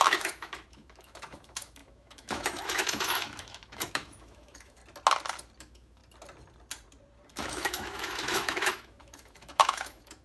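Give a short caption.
Loose 9mm cartridge components, brass cases and bullets, clinking and rattling as a hand works through them in a parts bin.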